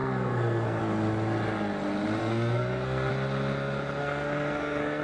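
Outboard motor driving a small aluminium fishing boat under way. Its pitch dips about two seconds in, then climbs back and holds steady.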